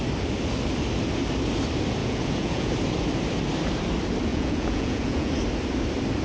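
Steady rushing of the Merced River's whitewater below the trail, mixed with wind buffeting the microphone.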